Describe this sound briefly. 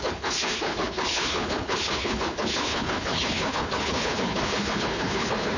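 Steam locomotive 131 060 working hard at speed.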